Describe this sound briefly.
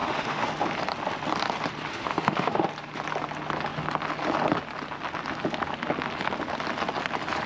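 A car being pushed slowly: a steady crackling, crunching noise of tyres rolling.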